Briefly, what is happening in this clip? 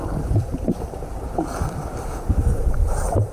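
Underwater sound heard through an action camera held below the sea surface: a muffled low rushing of water with bubbling and many small knocks.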